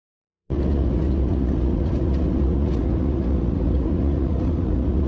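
Vehicle engine and road noise: a steady low rumble with a constant hum, cutting in suddenly just under half a second in after silence.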